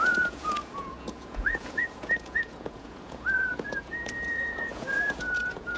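A person whistling an idle tune: a string of short single notes, several sliding up into pitch and a few held longer.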